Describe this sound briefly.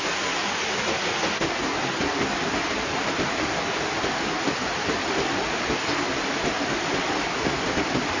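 Steady rush of water running over rocks, an even hiss with no breaks whose tone changes slightly a few times.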